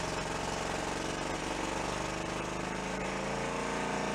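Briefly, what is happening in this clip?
Single-cylinder air-cooled "thumper" engine running with a fast, even firing beat.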